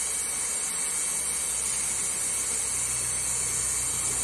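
Stearmel heat gun running, its fan blowing hot air in a steady hiss over a low motor hum, with the hum rising slightly about two and a half seconds in.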